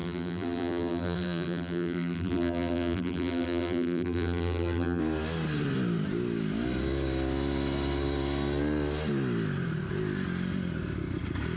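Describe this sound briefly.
2006 Honda CRF250R's single-cylinder four-stroke engine being ridden hard, revving up and falling back again and again, heard from on the bike.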